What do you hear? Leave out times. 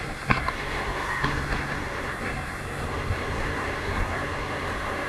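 Motorcycle engine running at a steady speed while riding, with a constant rush of road noise.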